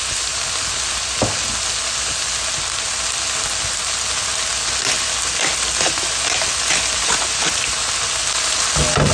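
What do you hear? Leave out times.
Sliced peppers and onions sizzling as they fry in a nonstick wok, with a spatula clicking against the pan now and then.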